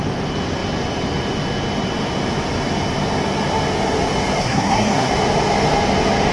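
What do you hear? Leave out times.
W7 series Shinkansen train pulling into the platform and running past at slowing speed.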